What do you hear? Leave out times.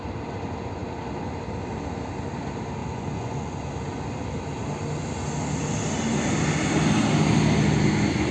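Koleje Dolnośląskie SA135 diesel railcar approaching and running past.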